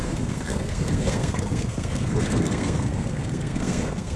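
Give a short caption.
Flowing river water around the angler, with wind buffeting the microphone as a steady low rumble.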